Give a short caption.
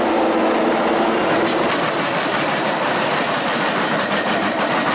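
Freight train of loaded coal hopper cars rolling past, with steady wheel-on-rail noise and clickety-clack over the rail joints.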